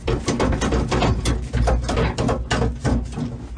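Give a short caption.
Case 580E backhoe control levers being worked back and forth, giving a quick, irregular run of clicks, clunks and rattles from the levers and their valve linkages as the hydraulic pressure is relaxed.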